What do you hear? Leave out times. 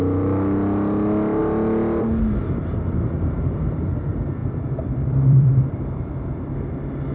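BMW E46 M3's S54 inline-six through a Supersprint exhaust, driven hard on a winding road.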